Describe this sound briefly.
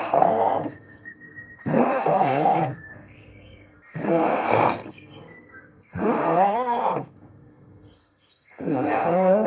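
A person snoring loudly.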